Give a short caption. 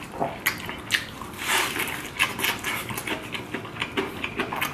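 Crunching into crispy fried chicken and chewing: the brittle breading crackles in quick, irregular clicks.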